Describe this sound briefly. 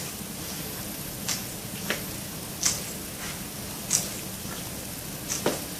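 Chinese long beans being broken into short pieces by hand, each break a faint, sharp snap, about eight at irregular intervals over a low steady room hum.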